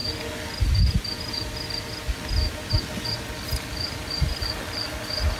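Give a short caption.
An insect chirping in a high, even, rapid pulse, with gusts of wind rumbling on the microphone.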